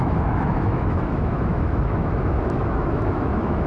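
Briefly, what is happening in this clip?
Jet airliner's engines as it passes.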